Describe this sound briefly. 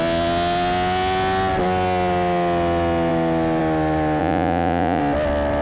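Honda CBR1000RR SP1's inline-four engine running hard through a Racefit Growler X exhaust, heard from the rider's seat.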